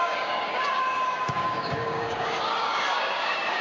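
Volleyball rally on an indoor hardwood court: shoes squeaking on the floor and the ball being struck, with a sharp hit about one and a half seconds in and a fainter one soon after.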